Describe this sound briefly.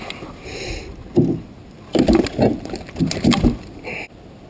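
A largemouth bass being fought and landed into a sit-on-top fishing kayak.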